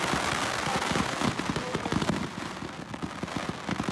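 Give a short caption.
Close-range fireworks barrage: dense, rapid bangs and pops running together almost without a break, easing off briefly a few times.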